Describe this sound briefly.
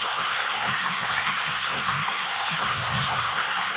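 A jet of water pouring into a fish tank, splashing steadily onto the surface.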